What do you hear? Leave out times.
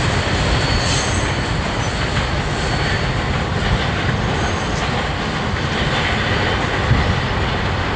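Cars of a passing intermodal freight train rolling away and fading.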